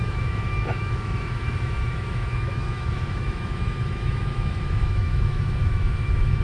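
DJI Mini drone's propellers hovering overhead, giving a steady high whine over a constant low rumble.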